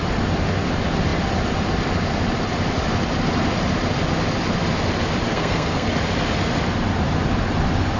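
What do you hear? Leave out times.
John Deere S780 combine's diesel running steadily, a constant drone with several steady hums and a hiss over it.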